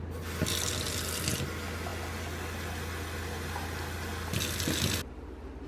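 Kitchen tap running into a stainless steel milk jug at the sink for about five seconds, splashing louder just after it starts and again shortly before it is shut off suddenly.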